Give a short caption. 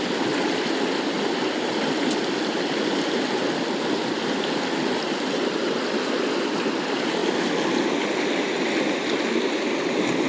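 River water rushing steadily past, the river running high after a spate.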